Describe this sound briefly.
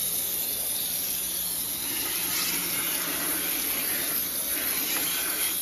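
Kärcher high-pressure washer running, its motor humming under a steady hiss of the water jet.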